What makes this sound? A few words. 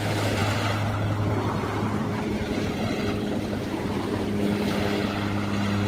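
waves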